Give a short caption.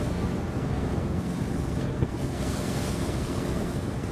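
Wind rushing over the microphone on a car ferry's deck, over the steady drone of the ferry's engine, with choppy waves splashing against the hull and surges of spray now and then.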